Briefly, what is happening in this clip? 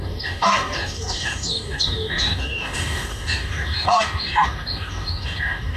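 Greylag geese honking.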